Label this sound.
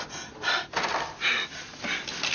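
breathing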